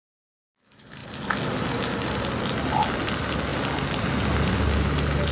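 Eggs frying in oil in a small cast-iron pan: a steady sizzle that fades in after about a second of silence.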